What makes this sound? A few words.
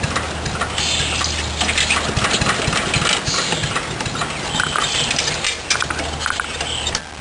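wood chipper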